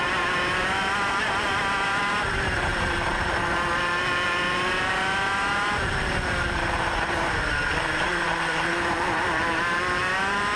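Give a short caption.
Kart engine at racing speed, heard onboard: its pitch climbs under acceleration and drops back again and again as the kart goes through the corners.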